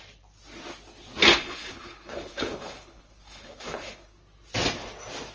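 Rustling and brief knocks as a rolled folding camp cot is pulled out of its Oxford canvas carry bag, with several separate handling sounds, the loudest about one and a half seconds in.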